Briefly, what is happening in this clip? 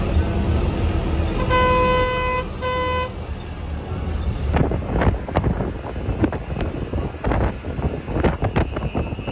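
Bus engine running with road noise.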